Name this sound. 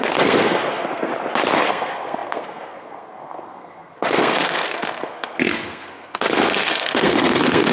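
fireworks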